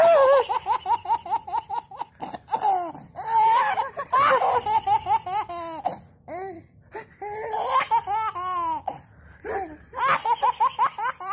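A little boy laughing in several long bouts of quick, high-pitched laughs, with short pauses between bouts.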